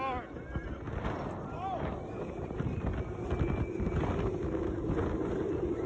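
West Coast Racers roller coaster train running fast along the track, with the wind rushing over the microphone and the train rumbling. Riders shout and whoop just after the start and again about one and a half seconds in.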